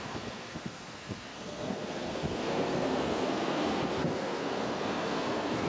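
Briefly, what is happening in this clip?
Ocean surf washing and breaking along the beach, with wind buffeting the microphone. The rushes of water swell and fade.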